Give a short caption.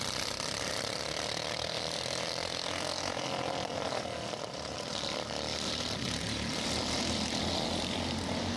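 A pack of 390 standard-class dirt-oval racing karts running at race pace, their 390cc single-cylinder four-stroke engines sounding together, the engine pitch rising and falling as they lap.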